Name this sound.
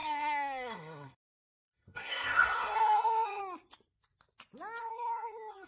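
cat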